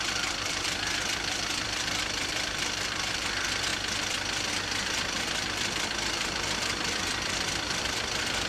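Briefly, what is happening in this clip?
Two level-crossing warning bells ringing continuously with a fast, even clatter, warning of an approaching train.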